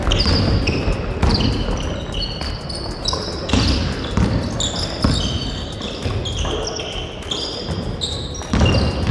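Basketball dribbled on a hardwood gym floor, bouncing at irregular intervals, with sneakers squeaking in short high chirps as players cut and stop.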